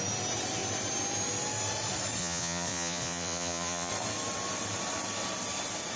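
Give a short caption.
Turbocharger on a wood-burning barrel stove spinning up.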